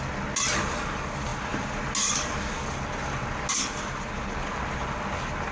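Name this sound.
spatula on pan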